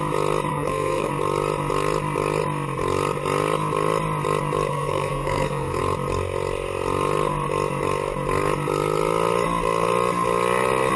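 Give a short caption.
Dirt bike engine running under way, its pitch repeatedly rising and falling with the throttle.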